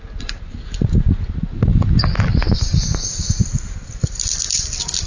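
Irregular low thumps and light crackling from fresh amaranth leaves being handled and picked off their stems by hand. A faint high hiss comes in for about a second midway.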